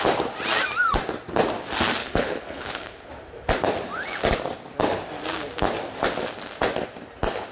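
Fireworks going off: a continuous run of sharp bangs and pops, about two or three a second, at irregular intervals.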